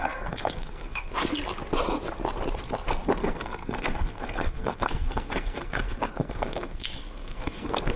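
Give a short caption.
Chewing and biting as boiled dumplings are eaten, with many sharp, irregular wet smacks and clicks of the mouth throughout.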